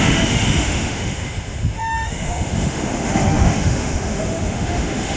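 Ocean surf breaking and washing up a sandy beach, a steady rushing wash that swells again about three and a half seconds in.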